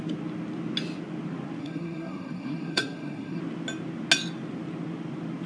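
Metal cutlery clinking against a plate during a meal, four sharp clinks, the loudest about four seconds in. A steady low hum runs underneath.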